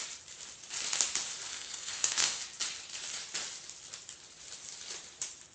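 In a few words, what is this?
bubble wrap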